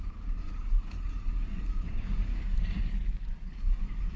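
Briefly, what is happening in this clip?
Motocross bike engine running and revving over a rough dirt trail, heard from a helmet-mounted camera, with a constant deep rumble under it.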